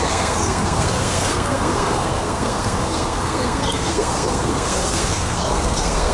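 Steady outdoor background hiss with a few faint, short, high bird chirps.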